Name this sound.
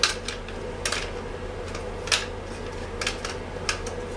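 chainsaw starter housing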